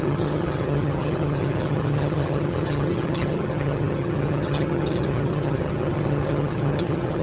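Steady low drone of an idling truck heard inside its cab, a little stronger in the middle, with faint scattered clicks and crinkles of food and a paper wrapper being handled.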